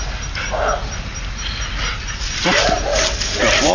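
Brindle pit bull-type dog on a leash giving a few short, high barks, starting a little past the middle, as it strains toward the decoy after being called off the bite.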